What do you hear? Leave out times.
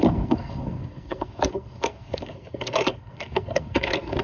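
Irregular clicks, taps and rustles of a phone being handled close to its microphone.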